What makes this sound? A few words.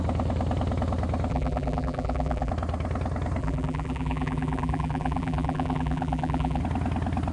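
motorcycle engine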